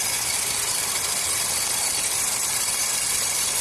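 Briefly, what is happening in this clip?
Circular saw machinery running, a steady hissing noise.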